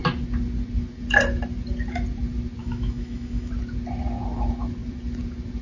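Water poured from a clear container into a sand-tank groundwater flow model, heard faintly as a trickle with a few small drips and clicks, the loudest about a second in.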